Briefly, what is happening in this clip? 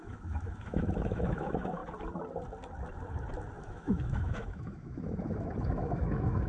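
Underwater bubbling from a scuba diver's regulator exhaust.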